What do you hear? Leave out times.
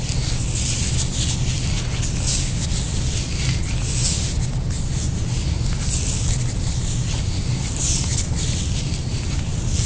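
Scalp massage.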